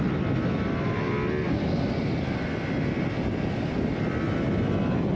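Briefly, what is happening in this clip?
Motorcycle being ridden at speed, its engine running under heavy wind and road noise.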